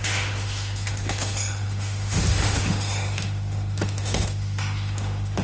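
Light, irregular clicks and taps from a caique parrot and an eclectus parrot scuffling and playing on a fluffy pet bed, over a steady low hum.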